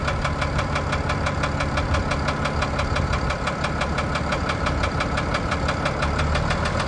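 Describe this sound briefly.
Cummins six-cylinder turbo diesel of a Ford F650 dump truck idling with a steady diesel clatter.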